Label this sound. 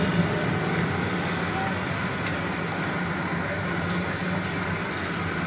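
gas stove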